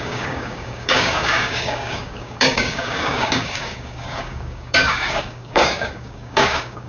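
A spoon stirring chicken pieces and split peas in a large stainless steel stockpot. There are six scraping strokes, coming quicker in the second half.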